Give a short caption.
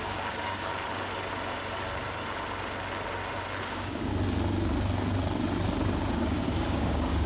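Coastguard search-and-rescue helicopter hovering close overhead during a winch operation, its rotors and turbines giving a loud, steady drone.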